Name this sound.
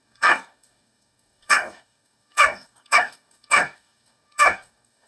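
dog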